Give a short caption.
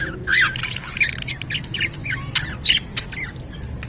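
Cockatiels calling.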